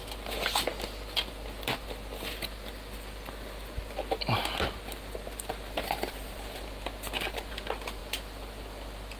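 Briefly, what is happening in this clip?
Hands opening a taped yellow padded mailer and pulling out a cardboard box: irregular crinkling of plastic and tape with scattered clicks and rustles.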